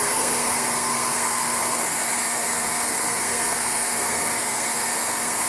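Greenworks 2300 PSI electric pressure washer running with the trigger held, its motor and pump holding a steady pitch over the hiss of water spraying from a 40-degree nozzle, at just under 1400 PSI.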